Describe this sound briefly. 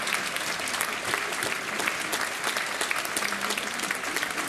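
Theatre audience applauding: dense, steady clapping from a large crowd that goes on without letting up.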